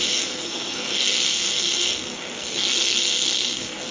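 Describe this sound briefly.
TIG welding arc on aluminium buzzing steadily from a Primeweld welder.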